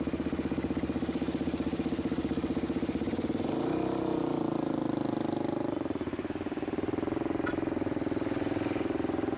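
Motorcycle engine idling close by with a steady pulsing beat, its pitch rising briefly and settling about three and a half seconds in.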